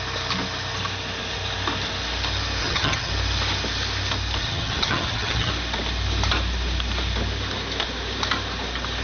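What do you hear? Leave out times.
Automated oil-filter assembly machines running: a steady low hum and hiss with frequent sharp metallic clicks and knocks from the stations handling metal filter base plates.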